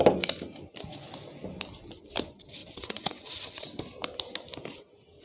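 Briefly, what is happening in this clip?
A small folded paper slip being unfolded by hand.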